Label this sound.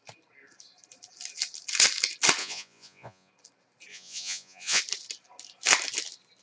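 foil wrapper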